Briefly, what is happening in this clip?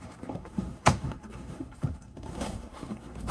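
Cardboard packaging being handled and opened.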